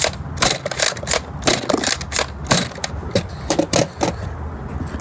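Nerf Rebelle dart blaster being primed and fired over and over in quick succession: a run of sharp snapping clicks, two to three a second, that stops about three and a half seconds in.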